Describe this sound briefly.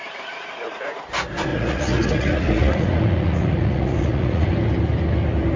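Race car engines.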